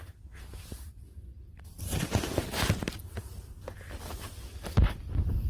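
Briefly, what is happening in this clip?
Handling noise from a phone held in the hand: rubbing and knocking against the microphone.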